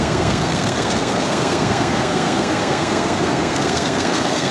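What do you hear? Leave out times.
Steady rushing of a whitewater river running through a rocky gorge.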